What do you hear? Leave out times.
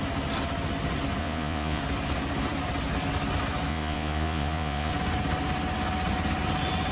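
A motor vehicle's engine running steadily.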